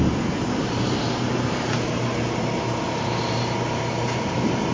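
Steady mechanical hum and whir with a constant low drone, from a machine running in the background.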